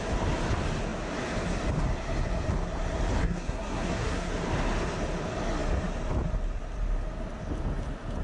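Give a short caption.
JR East E351 series Super Azusa limited express electric train passing through the station at speed, close by: a loud, steady rush of wheels and running gear with deep rumble and a couple of sharp knocks.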